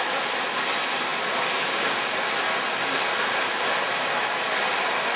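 Pack of dirt kart engines racing together, heard as a steady blended noise with no single engine standing out.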